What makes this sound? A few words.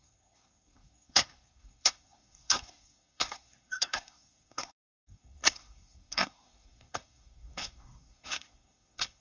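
chopping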